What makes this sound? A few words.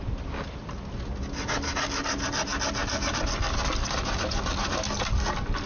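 scraping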